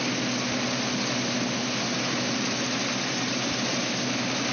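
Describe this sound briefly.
Deutz-Fahr M35.70 combine harvester running steadily under load while harvesting. Its engine gives a steady hum under the broad noise of the header and threshing machinery.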